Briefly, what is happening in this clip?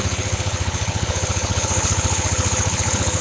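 Yamaha NMAX scooter's single-cylinder four-stroke engine idling steadily with an even pulse, running again just after a lost-compression repair.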